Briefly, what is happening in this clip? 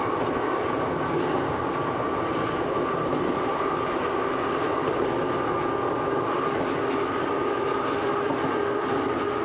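Takamatsu-Kotohira Electric Railroad's retro electric train (1000-type and 5000-type railcars) running along the line, heard from the cab. A steady whine rises slowly in pitch over continuous wheel-on-rail noise.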